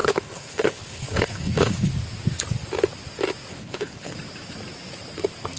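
Metal spoon stirring and tapping ice in a plastic cup of iced coffee: a string of light clinks, about two a second, with soft chewing sounds.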